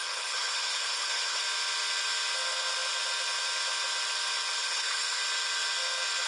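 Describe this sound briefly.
Milling machine spindle running an end mill that cuts a flat along a steel tube, a steady whining machine sound.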